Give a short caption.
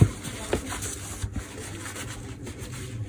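A rag rubbing and wiping grease off the gearbox housing of a Makita HR2450 rotary hammer.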